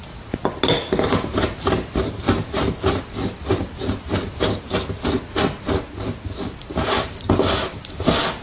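Threaded aluminium cap of a screw-type A/C oil injector being twisted by hand, its threads and seal rubbing in quick repeated scrapes, about three or four a second, with a sharper click about half a second in.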